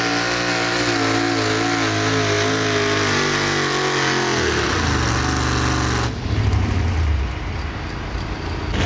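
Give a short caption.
Modified pulling tractors' open-piped racing engines at full throttle pulling a sled.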